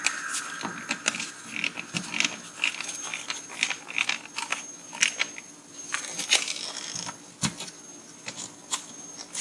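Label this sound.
CD-ROM drive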